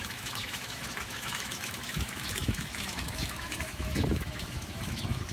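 Water gushing steadily into a koi pond, splashing and bubbling on the surface, with a few low thumps about two and four seconds in.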